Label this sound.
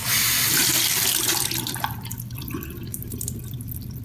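faucet water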